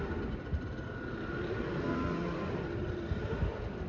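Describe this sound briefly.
Garbage truck working at a distance: its diesel engine and hydraulics running steadily with a thin high whine over the low engine rumble.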